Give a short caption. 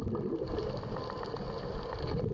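Underwater ambience picked up by a camera filming below the sea surface: a steady low rush with scattered faint clicks.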